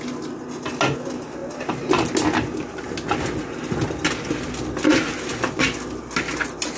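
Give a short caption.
Chopped plums being tipped into a stock pot of boiling barbecue sauce: irregular soft plops, splashes and knocks.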